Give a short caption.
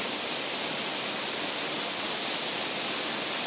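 Foaming white-water wake of the nuclear-powered aircraft carrier USS Nimitz, churned up behind the stern and rushing in a steady, loud, unbroken wash.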